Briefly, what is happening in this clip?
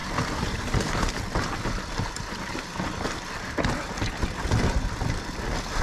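Mountain bike riding over a rocky, technical trail: a steady rumble of tyres on rock, broken by frequent sharp knocks and rattles from the bike.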